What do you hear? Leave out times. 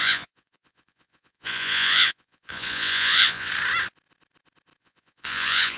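Green pigeon (punai) calls played as a lure: six rasping, warbling phrases in three pairs, each phrase swelling in loudness before it breaks off.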